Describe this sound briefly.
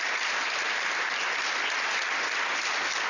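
Steady applause from a large seated group of people clapping their hands.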